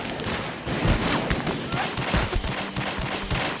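Shootout gunfire from handguns: rapid, overlapping shots, several a second, with no pause.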